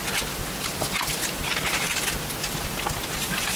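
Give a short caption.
Plastic cards sliding into and out of the card slots of a leather wallet.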